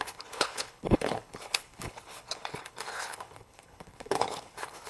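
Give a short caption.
Cardboard packaging being handled: a box's inner tray slid and tapped and its contents lifted out, giving irregular clicks, taps and scrapes.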